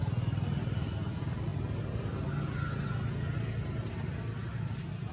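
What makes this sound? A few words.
engine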